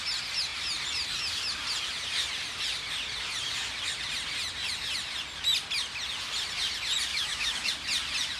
Garden of Remembrance, London Borough of Lewisham, London, UK - Thousand strong Ring-necked Parakeet Roost with Plane
The Hither Green Cemetery is under the flight path into Heathrow airport. There is hardly a break in the aircraft that pass overhead. The planes are loud but so are the Parakeets. The rain is inaudible in comparison.